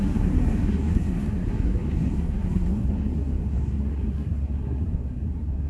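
Freight train of double-stack container cars rolling past on the track: a steady low rumble of wheels and cars, growing slowly fainter.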